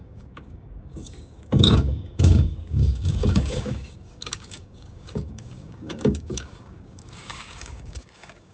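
Metal objects clanking, rattling and scraping about one and a half seconds in, followed by a few lighter knocks.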